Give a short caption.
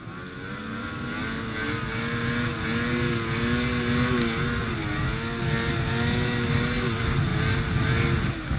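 Ski-Doo snowmobile engine running hard at high speed, heard from the rider's chest with a dense rush of wind and track noise under a steady engine note.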